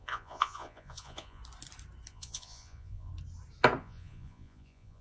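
A run of small clicks and taps as a cream jar is handled and a scoop of gel cream is taken out with long fingernails, then one louder knock about four seconds in.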